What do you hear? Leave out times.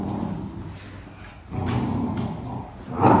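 Great Dane puppy growling and grumbling while tugging at a stuffed toy with an adult Great Dane, in three bouts.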